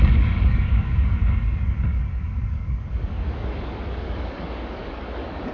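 Ocean surf washing on a beach, with a heavy low rumble of wind on the microphone. It is loud at first and eases over a few seconds into a steady, quieter wash.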